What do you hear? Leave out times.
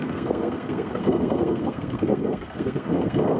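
Single-cylinder diesel engine of a two-wheel walking tractor running steadily under load as its cage wheels churn a flooded rice paddy.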